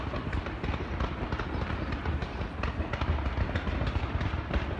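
Fireworks going off in a dense barrage: many rapid cracks and pops over a steady low rumble.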